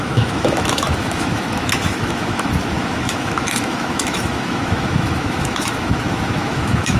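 A few sharp, scattered clinks of metal utensils against a steel mixing bowl, over a steady background hiss.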